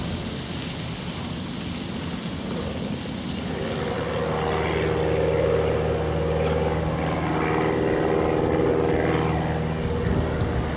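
A motor vehicle's engine hum, with a steady low pitched drone that swells from about three and a half seconds in and fades again near the end, as a vehicle passes. There are a few brief bird chirps before it.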